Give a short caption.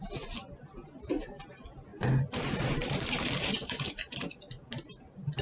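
A paintbrush stroking glue along a book's page edges in short soft strokes.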